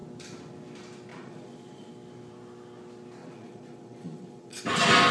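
Footsteps climbing steel stairs onto a steel catwalk landing, then one loud metal clang about four and a half seconds in.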